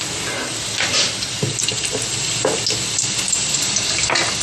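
Pocket samosas frying in hot oil in a kadhai: a steady low sizzle with scattered crackles and pops, and one louder knock about four seconds in.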